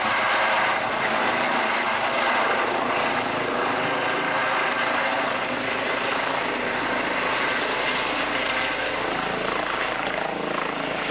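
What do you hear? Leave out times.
Eurocopter EC135 twin-turbine helicopter hovering low and setting down. Its main rotor and Fenestron tail rotor run steadily and loud, with steady high tones over the rotor noise.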